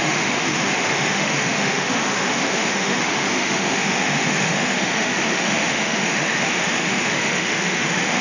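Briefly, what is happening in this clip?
Rice mill machinery running, with rice grains pouring from the machine's outlet spouts: a loud, steady mechanical noise.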